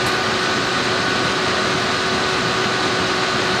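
Steady background hiss with a faint steady hum, unchanging throughout; no distinct event is heard.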